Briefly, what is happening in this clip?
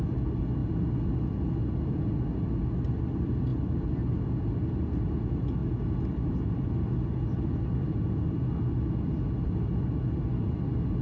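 Steady low cabin rumble inside a Boeing 737 MAX 8 in flight, from its CFM LEAP-1B engines and the airflow along the fuselage, heard from a window seat behind the wing on the approach to landing.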